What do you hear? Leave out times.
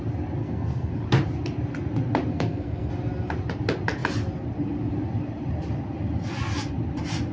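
Steady hum of bakery machinery.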